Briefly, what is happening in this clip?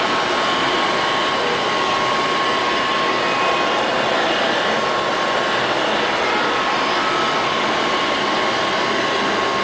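LL-302 robot vacuum cleaner beeping briefly as its button is pressed.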